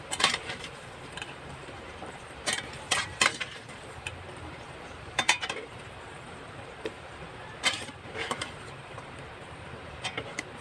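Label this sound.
spatula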